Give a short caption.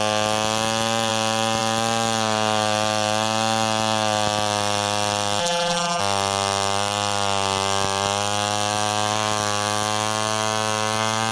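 Stihl 070 two-stroke chainsaw running at full throttle while ripping lengthwise along a coconut palm log.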